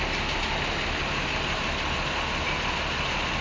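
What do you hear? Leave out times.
Large diesel bus engine idling steadily.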